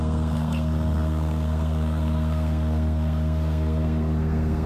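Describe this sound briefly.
Motor of a fishing kayak running at a steady speed, a constant even hum with the rush of water and wind under it.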